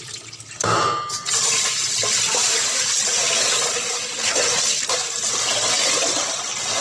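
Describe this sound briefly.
Tap water running into a pot of rice at a stainless steel sink as the rice is rinsed.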